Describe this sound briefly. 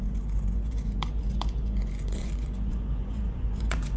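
Small scissors snipping around a paper sticker, a handful of separate snips.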